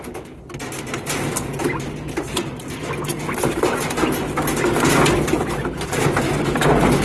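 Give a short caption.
Quail pecking and shuffling about a wire-floored cage as they eat larvae.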